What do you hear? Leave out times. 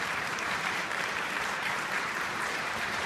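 Audience applauding: many hands clapping, breaking out all at once and holding steady.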